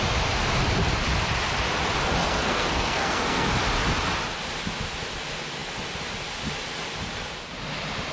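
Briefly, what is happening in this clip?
Steady rushing noise of wind buffeting the microphone and running water at a waterfall pool.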